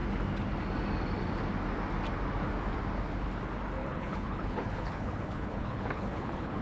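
Distant city traffic, a steady hum of cars and buses heard from high above the streets, with a few faint clicks.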